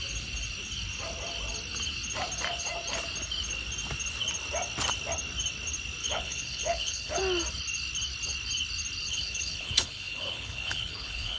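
Crickets chirping steadily in fast repeated pulses, with a few faint short calls underneath and a sharp click about nine and a half seconds in.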